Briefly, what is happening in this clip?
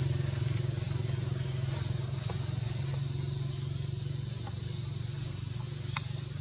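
Steady, shrill insect chorus droning without a break.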